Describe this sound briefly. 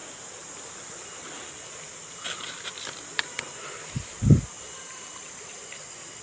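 Steady high-pitched drone of forest insects.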